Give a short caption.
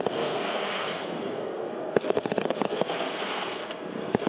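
Fireworks display: a continuous barrage of shell bursts, many sharp bangs in quick succession over a constant crackling roar, with hardly a gap.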